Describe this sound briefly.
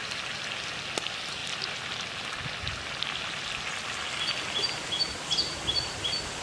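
Chicken pieces with chillies sizzling steadily in a pan over a wood fire.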